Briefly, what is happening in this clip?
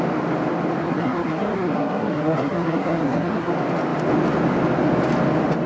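Steady jet engine and airflow noise inside the cabin of a Boeing 737-800 with CFM56-7B engines, a loud even rush with a faint steady hum in it.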